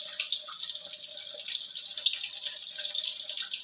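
Battered cempedak pieces deep-frying in hot oil in a wok: a steady crackling sizzle of many small pops.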